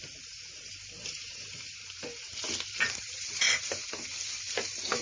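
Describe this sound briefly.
Chicken pieces, onion and green capsicum sizzling in oil in a non-stick frying pan while a wooden spatula stirs and scrapes them around.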